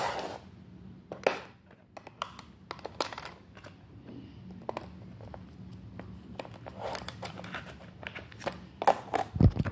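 Small school supplies being put away into a plastic supply box: a paper rustle at the start, then scattered light clicks of pens and a notebook against plastic, and a louder knock about nine seconds in.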